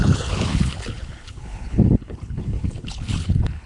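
A small boat being rowed: oar strokes and water noise, with wind rumbling on the phone microphone and a brief louder knock about halfway through.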